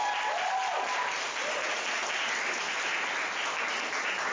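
Live audience applauding, with a few voices whooping in the first second or so.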